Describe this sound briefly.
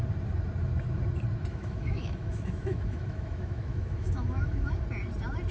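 Steady low rumble of a car's engine and tyres on the road, heard inside the cabin while driving.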